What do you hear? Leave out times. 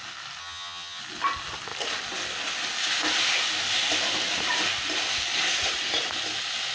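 Boiled noodles sizzling in hot oil in a metal karahi as they are stirred.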